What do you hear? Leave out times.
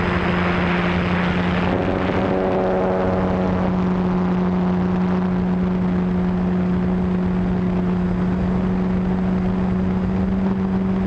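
DJI Phantom quadcopter's electric motors and propellers droning with a steady whine, heard from the drone's own onboard camera.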